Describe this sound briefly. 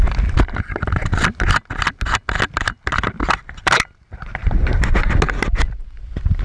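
Heavy rain in a storm on an action camera's microphone: gusts of wind rumbling and surging, with many sharp clicks of raindrops striking the camera.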